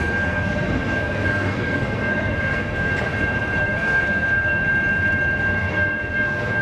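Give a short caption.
Double-stack container cars of a long freight train rolling past a level crossing, with a steady rumble and the clickety-clack of wheels over the rail joints. Over it runs a steady high ringing from the crossing bell.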